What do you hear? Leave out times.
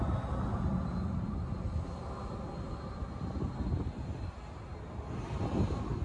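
Airliner engine noise from the airfield: a continuous rushing rumble.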